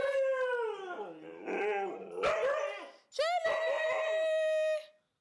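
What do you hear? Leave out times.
Siberian husky howling in a series of long notes that slide up and down in pitch, with short breaks between them.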